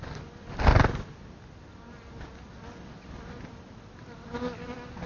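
A flying insect buzzing close to the microphone, passing loudest about half a second in and buzzing again near the end.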